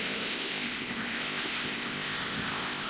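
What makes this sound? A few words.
pulling tractor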